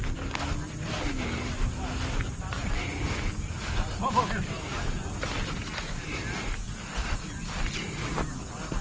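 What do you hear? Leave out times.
Footsteps of a person walking at a steady pace across grass and onto asphalt, with faint voices in the background.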